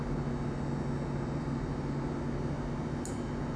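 A salmon pin bone snapping as it is pulled with tweezers: one sharp little click about two and a half seconds in, over a steady low hum.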